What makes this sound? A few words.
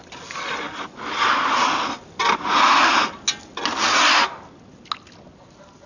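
water splashing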